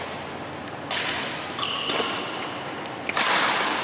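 Badminton rackets striking the shuttlecock in a rally: sharp hits about a second in, around two seconds, and a louder one just past three seconds, each ringing on in the hall's echo. Brief high squeaks of court shoes come between the hits.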